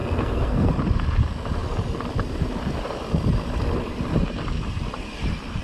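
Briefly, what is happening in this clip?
Pivot Trail 429 mountain bike ridden over rocky dirt singletrack: tyres rolling and crunching over stones, with frequent rattles and knocks from the bike over the rocks, and a steady rumble of wind on the microphone.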